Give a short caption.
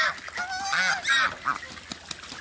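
A flock of domestic African geese honking over and over, many calls overlapping almost without pause.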